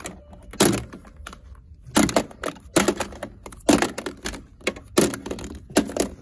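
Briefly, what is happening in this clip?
Hollow plastic gashapon capsules dropped one after another into a capsule-vending machine's plastic drawer while it is being restocked, clacking against the drawer and each other.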